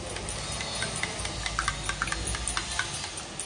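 Eggs being beaten in a bowl with a spoon: quick, irregular clicks of the spoon against the bowl.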